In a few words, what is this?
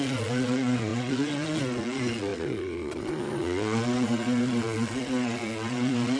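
motorcycle engine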